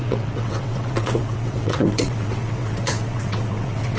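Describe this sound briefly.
Cordless drill run in a series of short trigger bursts.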